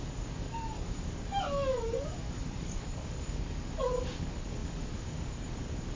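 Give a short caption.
A Boston Terrier whining in a series of short, high whimpers, several of them falling in pitch.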